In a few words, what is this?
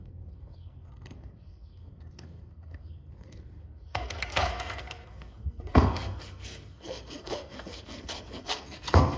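hoof rasp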